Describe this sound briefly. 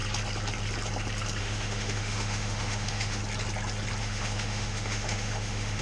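Water spraying from a PVC pipe and splashing into a pool pond. The sound is a steady, even splashing, with a steady low hum underneath.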